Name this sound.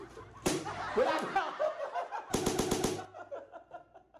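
plastic bottle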